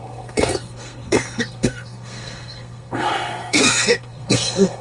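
A person coughing and clearing the throat in several short bursts, the loudest about three and a half seconds in.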